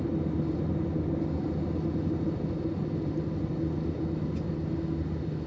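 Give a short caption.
Airbus A321 jet engines and airflow heard inside the passenger cabin after takeoff: a loud, steady drone with a low rumble and a constant hum running through it.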